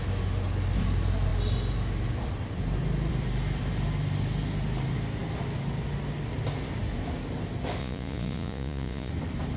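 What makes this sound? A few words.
road traffic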